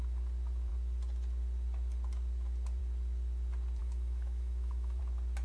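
Light, scattered typing on a computer keyboard, faint under a steady low electrical hum.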